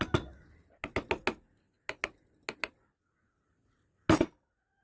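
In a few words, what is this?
carving chisel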